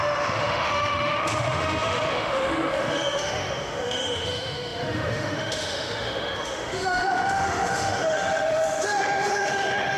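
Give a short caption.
Live basketball play in a large gym: a ball dribbling on the hardwood court while players and coaches shout.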